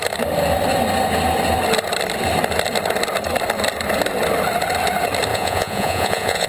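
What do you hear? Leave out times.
Steady, loud mechanical noise of a FIRST Robotics Competition robot's motors and mechanism, picked up by a camera bolted to the robot's frame.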